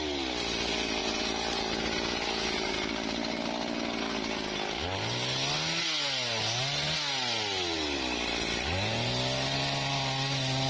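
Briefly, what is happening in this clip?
Stihl chainsaw cutting through a mahogany log, its engine revving up and dropping back repeatedly.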